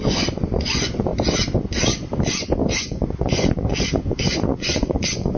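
A steel file drawn repeatedly across the edge of a hardened knife blade in a vise: about a dozen short, sharp scraping strokes, roughly two a second. This is a file test of the differentially hardened edge's hardness. A steady low rumble runs underneath.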